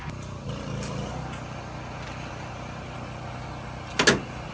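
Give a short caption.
An engine idling steadily.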